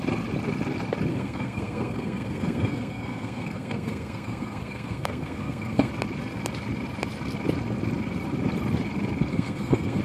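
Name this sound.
motorboat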